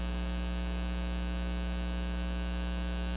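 Steady electrical mains hum with a ladder of overtones, unchanging in level.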